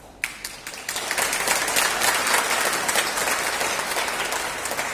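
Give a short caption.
Audience applauding.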